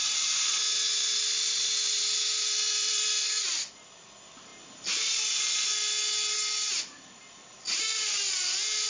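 Surgical oscillating bone saw running in three bursts, a long one and then two shorter ones, with a steady high whine and hiss as it cuts through the dog's upper jaw bone during the maxillectomy osteotomy. The pitch dips briefly near the end of the last burst.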